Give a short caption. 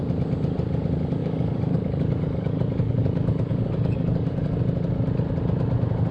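Motorcycle engine running at a steady, even pitch, with a constant rushing noise over it.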